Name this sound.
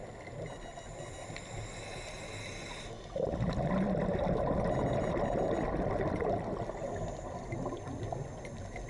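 scuba bubbles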